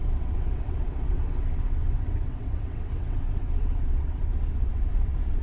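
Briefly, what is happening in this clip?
A semi-truck's diesel engine running as the truck creeps along at low speed, heard from inside the cab as a steady low rumble.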